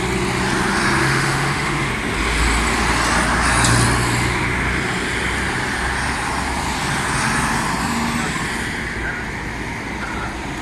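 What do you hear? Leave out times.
Road traffic: a vehicle passing along the road.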